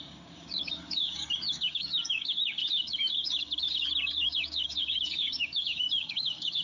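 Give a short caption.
Several kecial kuning (yellow white-eyes) chirping rapidly and without pause in a dense, overlapping chorus of high, short calls, with a few brief lulls.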